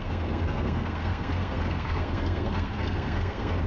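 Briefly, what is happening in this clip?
A fishing boat's engine running steadily, a low hum under a wash of wind and water noise.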